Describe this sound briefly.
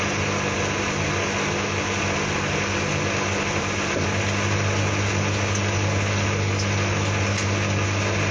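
Whirlpool AWG 371 front-loading washing machine in its rinse cycle: the drum motor hums steadily.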